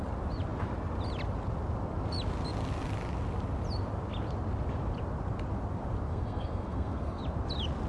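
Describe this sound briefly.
A flock of Eurasian tree sparrows chirping at a roost.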